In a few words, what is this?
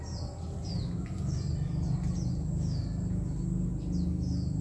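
bird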